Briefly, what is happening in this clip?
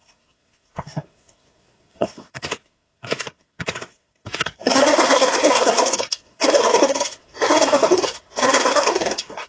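Hand woodworking at a bench.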